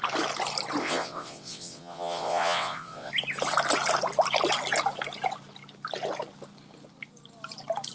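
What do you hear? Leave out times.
Hand net being worked through shallow water.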